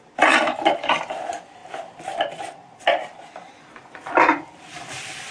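Plastic canister of a tub vacuum handled and knocked while its motor head is lifted off and the tub, packed with polystyrene beanbag beads, is tipped over: rustling, clattering beads and several sharp plastic knocks, with a hiss of pouring beads near the end.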